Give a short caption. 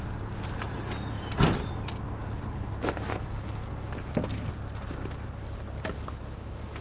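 Leather nameplate halters with brass buckles and rings clinking and rattling as they are handled and lifted off hooks.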